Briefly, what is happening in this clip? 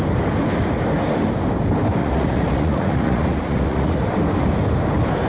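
Steady, unbroken rushing noise of a burning well blowout, mixed with wind buffeting the microphone.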